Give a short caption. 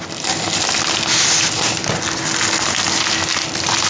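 Plastic shipping mailer and its insulated foil liner crinkling and rustling as hands work inside the package.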